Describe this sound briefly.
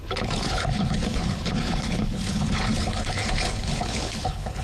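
Footsteps crunching through dry bamboo leaf litter, with bamboo stalks and leaves rustling and brushing as someone pushes through a thicket.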